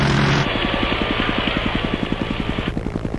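Helicopter rotor beating in a fast, even chop as the helicopter passes overhead, with a rushing noise that cuts off about three seconds in.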